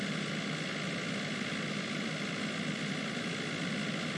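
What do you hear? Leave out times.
Steady low hum of a car driving, engine and road noise as heard inside the cabin.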